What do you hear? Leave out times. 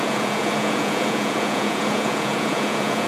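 Steady air-conditioning hum and hiss, with a low tone and a faint high tone, unchanging throughout.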